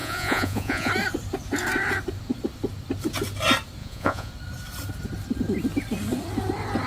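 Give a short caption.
Chickens clucking and calling, with a few sharp knocks along the way.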